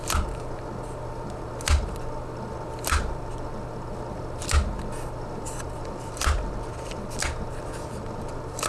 Sound effects > Objects / House appliances
COMCell-Blue Snowball Microphone T Mobile Wing Smartphone, Sliding On, Off Nicholas Judy TDC
An old T-Mobile wing smartphone sliding open and closed.
Blue-brand, Blue-Snowball, close, foley, old, open, slide, t-mobile, wing